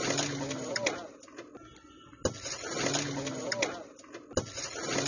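Men's voices talking close by, with one short stretch of sound that plays three times over. Each repeat opens with a sharp click.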